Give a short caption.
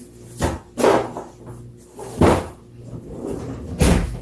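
Kitchen drawers and cupboard doors being opened and shut while pot holders are fetched.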